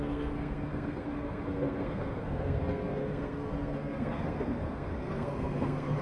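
A vehicle engine running with road and wind noise. Its note falls and grows quieter early on, runs lower through the middle, and starts to pick up near the end.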